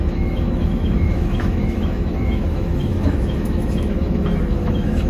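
JR East E721 series electric train running, heard from inside the car: a steady low rumble of wheels and running gear with a few sharp clicks. Faint short high chirps repeat about every two-thirds of a second.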